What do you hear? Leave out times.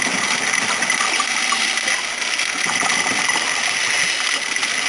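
Muffled underwater sound of a scuba dive heard through a camera's housing: a steady hiss with a thin constant whine, with irregular swells of bubbling from a diver's regulator exhaust and a few sharp clicks.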